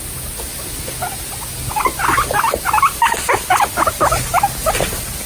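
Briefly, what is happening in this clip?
Two guinea pigs fighting.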